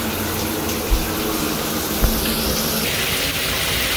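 Shower running into a bathtub: a steady hiss of spraying water. Its tone shifts slightly about three seconds in.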